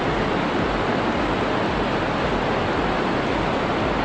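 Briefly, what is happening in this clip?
Steady, loud rushing roar of a tall waterfall in full spate, its water flowing very hard.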